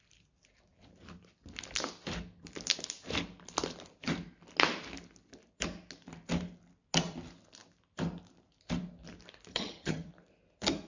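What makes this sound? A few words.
slime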